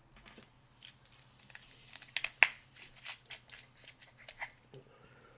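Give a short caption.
Light scattered clicks and taps of a stylus and keyboard at a computer drawing setup, over a steady low hum.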